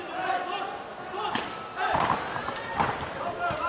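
Blows landing in a full-contact kickboxing bout: a few sharp thuds from about halfway in, the loudest two about a second apart, over voices.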